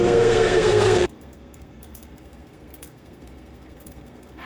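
An engine running steadily, cut off abruptly about a second in; after a quiet stretch, a cat meows once near the end.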